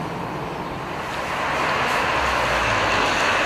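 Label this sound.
train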